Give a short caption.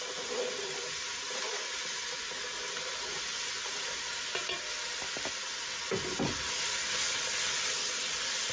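Diced celery and red pepper sizzling as they fry with onions in olive oil in an enamelled cast-iron casserole, stirred with a wooden spoon.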